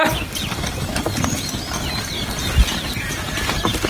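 A pair of yoked bullocks pulling a wooden plough through soil, with faint scattered clicks and knocks. A short, loud, pitched call sounds once about a quarter second in.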